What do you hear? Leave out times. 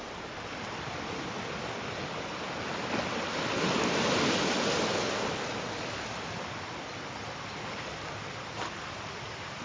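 Sea waves breaking on a shore.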